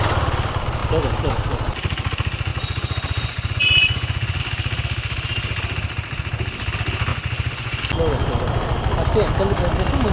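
Motorcycle engine running with a steady low rumble as the bike is ridden slowly.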